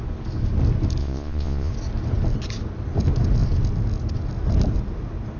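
Car driving at freeway speed, heard from a dashboard camera inside the car: a loud low rumble of road and engine noise that swells and eases every second or two, with a few faint ticks.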